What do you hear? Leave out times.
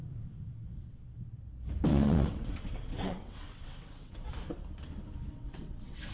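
A steady low rumble.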